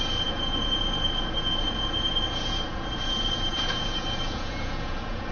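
Hankyu 5000 series electric train braking to a stop at a platform, heard from the cab: a steady high squeal rings for about five seconds and dies away as the train halts. Three short hisses come through along the way.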